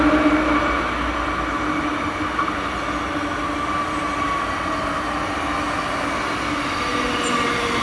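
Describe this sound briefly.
Alstom Coradia Continental class 1440 electric multiple unit approaching and running into a station, its electric drive whining in several tones over the rolling noise.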